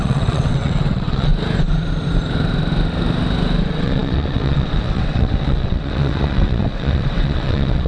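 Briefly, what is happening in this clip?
Motorcycle riding slowly through traffic: steady engine, road and wind noise.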